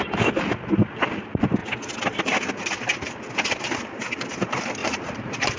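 Cardboard carton being lifted off and plastic stretch wrap crinkling and tearing as it is cut and pulled, with scattered knocks and clicks.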